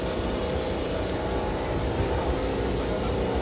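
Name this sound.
ambient noise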